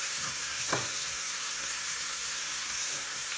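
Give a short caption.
Minced beef and sliced red onion sizzling as they fry in a non-stick frying pan, a steady hiss.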